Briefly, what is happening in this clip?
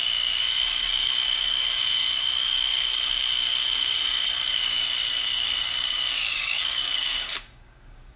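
Cordless drill with a polishing pad buffing a plastic gauge-cluster lens to take out hairline scratches.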